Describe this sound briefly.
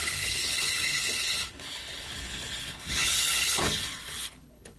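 LEGO Mindstorms robot's electric motors and plastic gears whining as it drives and works its attachments. The whine stops and starts several times, with a few sharp knocks of parts striking.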